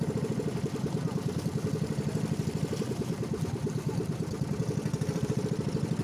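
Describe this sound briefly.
Small engine of a motorized outrigger boat running steadily under way.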